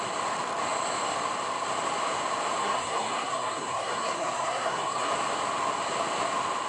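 Steady road and wind noise of a car being driven, an even hiss with no changes.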